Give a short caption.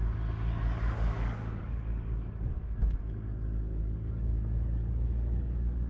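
Car engine and road noise heard from inside the cabin while driving, a steady low hum.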